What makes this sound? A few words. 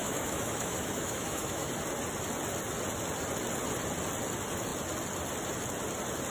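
rain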